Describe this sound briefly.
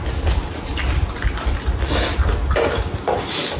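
Close-up eating sounds: chewing and mouth smacks from hand-eating, in a string of short separate bites.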